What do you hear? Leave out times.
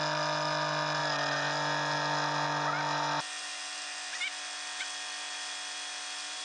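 Kubota compact tractor's diesel engine running steadily at a constant speed.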